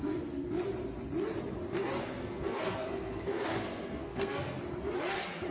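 Supercar engine with short, open exhaust pipes being blipped repeatedly. A sharp crack from the exhaust follows each rev, about seven in all, as it spits flames: backfire pops from fuel burning in the exhaust.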